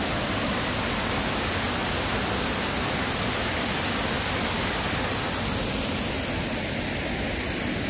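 Waterfall at Seven Falls: a loud, steady rush of falling water that cuts in suddenly and holds at an even level throughout.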